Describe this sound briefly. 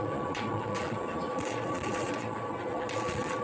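Electric arc welding on a steel railing, the arc crackling and sizzling in irregular bursts, over a steady high hum.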